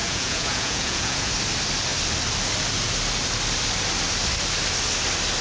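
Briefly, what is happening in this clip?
Steady, even hiss of outdoor background noise with no distinct event.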